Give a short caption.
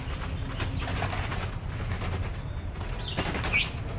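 A caught bird fluttering and beating its wings in the cage trap, in rapid rustling flurries with short pauses.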